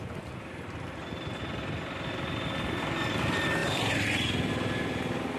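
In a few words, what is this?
auto-rickshaw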